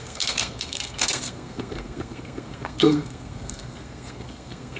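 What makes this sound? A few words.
eating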